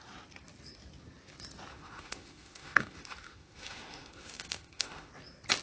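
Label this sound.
handling noise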